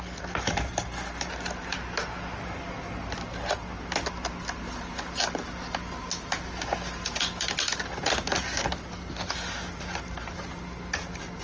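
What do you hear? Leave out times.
Clear plastic clamshell food container being handled and its tape peeled off, the thin plastic crackling and clicking irregularly.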